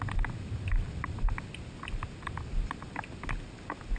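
Footsteps on a wet concrete pool deck, soft thuds about twice a second, with scattered sharp ticks and taps over them.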